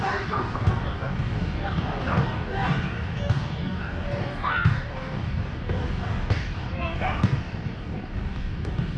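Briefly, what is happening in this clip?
Indoor volleyball play in a large, echoing gym: repeated sharp smacks of hands hitting the ball and the ball bouncing on the hardwood floor, with players' indistinct calls and chatter. A steady low hum of the hall runs underneath.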